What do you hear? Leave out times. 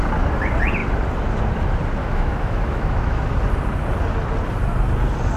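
Steady city-street traffic noise: a continuous low rumble of passing cars and motorbikes with no single vehicle standing out.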